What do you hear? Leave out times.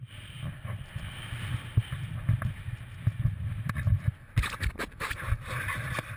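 Handling noise from a body-worn action camera as its wearer climbs about on a steel truss bridge: irregular rustling, scraping and knocks.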